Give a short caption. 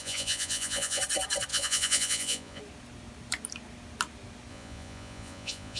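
Flat paintbrush scrubbing quickly back and forth over bisqued pottery, working glaze down into a lace-doily imprint.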